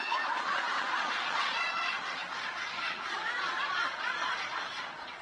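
Many people laughing together in a group laughter yoga exercise, dozens of voices overlapping in loud, deliberate laughter, loudest at the start.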